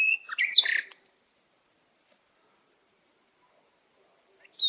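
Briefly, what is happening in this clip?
A songbird singing in separate phrases with silent gaps between them.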